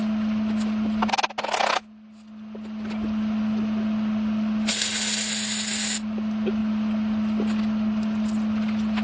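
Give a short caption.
Arc welding on a steel truck frame.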